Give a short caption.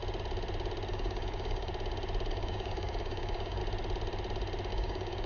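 Film projector running steadily: a continuous mechanical whir and hum from its motor and film transport.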